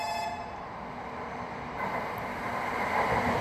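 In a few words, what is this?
train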